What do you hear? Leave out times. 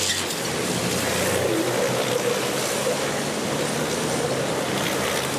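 Several diesel race trucks driving past in a close pack, their engines running loud and steady.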